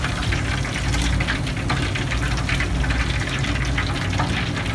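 Hot oil draining and dripping off a freshly deep-fried turkey in its wire basket back into the pot of frying oil, sizzling with steady fine crackles over a low hum.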